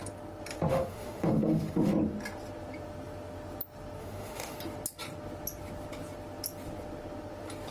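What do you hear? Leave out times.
Small metal parts of a toilet ball-tap fill valve being handled and taken apart by hand and with a screwdriver, to replace its washer: scattered clicks, taps and short metal scrapes.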